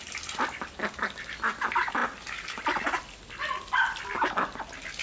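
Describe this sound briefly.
Runner ducks quacking while they feed: short calls in irregular bursts, busiest in the first two-thirds, with quieter spells in between.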